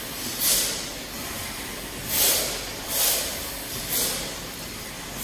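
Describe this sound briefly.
Ellenroad's large horizontal steam mill engine running.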